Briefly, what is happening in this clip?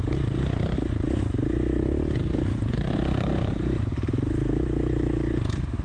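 2019 KTM 450 dirt bike's single-cylinder four-stroke engine running under changing throttle on a trail ride.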